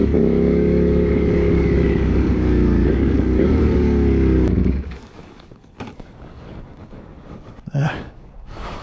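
A 90-degree V4 motorcycle engine running at a steady speed, which stops abruptly about four and a half seconds in. Fainter noise follows, with two short bursts near the end.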